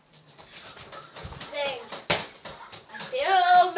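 Light clicks, then a single sharp thump a little past halfway, followed near the end by a child's loud, wordless vocal sound.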